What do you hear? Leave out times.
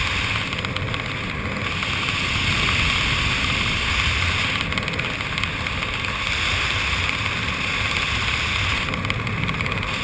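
Airflow buffeting the camera's microphone during descent under an open parachute canopy.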